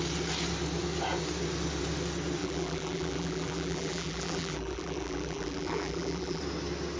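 Steady background hum with a few low tones, and a couple of light scrapes of a steel ladle in a steel kadai as chicken gravy is scooped out. About four and a half seconds in, part of the hum drops away.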